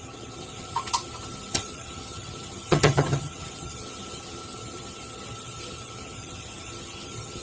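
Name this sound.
cookware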